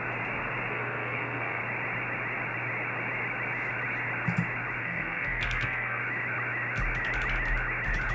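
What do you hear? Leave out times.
Slow-scan TV picture signal in Scottie 1 mode received on the 14.230 MHz amateur band: a steady stream of rapidly shifting warbling tones with a fine regular pattern, under shortwave static and a steady low hum.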